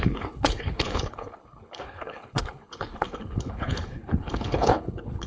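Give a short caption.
Mountain bike rattling down a rough dirt trail: a dense, irregular clatter of clicks and knocks as it rides over stones and bumps.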